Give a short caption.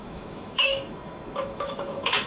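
Metal tube sections of a trolley frame knocking together while being fitted.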